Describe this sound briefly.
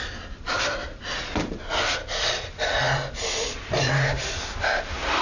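A person breathing hard in ragged gasps, with a few short low grunts among the breaths.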